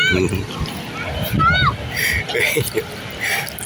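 Two short, high-pitched animal calls, each rising then falling in pitch: one right at the start and one about one and a half seconds in.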